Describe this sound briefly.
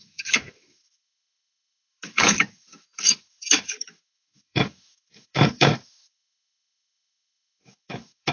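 Northern flicker pecking at a wire suet feeder cage: irregular clusters of sharp knocks and metallic rattling, about nine in all, separated by pauses.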